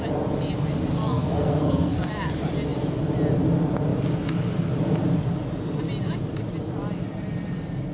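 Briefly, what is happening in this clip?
A steady, low droning hum made of several even pitched tones, like an engine running.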